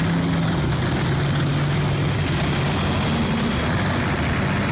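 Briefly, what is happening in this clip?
Rebuilt DC Audio Level 1 10-inch subwoofer playing a loud bass track in free air, its bass notes stepping and gliding up and down.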